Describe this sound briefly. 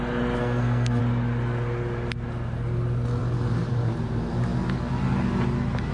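Stihl string trimmer engine running.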